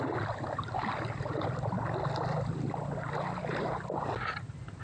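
Shallow creek water trickling and splashing over rocks, a busy irregular rush that fades near the end.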